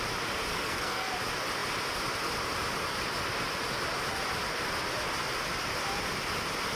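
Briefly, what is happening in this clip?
Heavy rain mixed with hail pelting down as a dense, steady hiss.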